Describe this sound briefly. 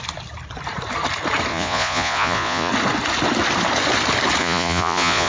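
Several dogs wading and running through shallow water, splashing.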